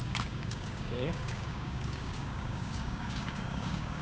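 Steady low rumble of road traffic, with one sharp click about half a second in.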